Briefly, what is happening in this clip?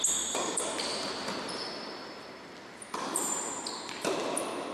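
Tennis rally in a large echoing sports hall.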